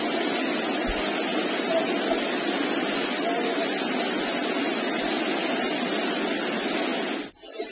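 Steady, loud hiss and static from a raw voice-recorder file, with a denser murmur in its lower range; it cuts off abruptly shortly before the end.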